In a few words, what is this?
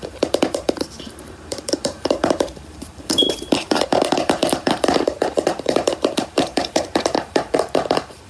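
tapping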